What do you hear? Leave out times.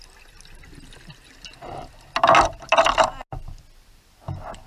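Underwater bubbles from a scuba diver's breathing, gurgling past the microphone in short bursts.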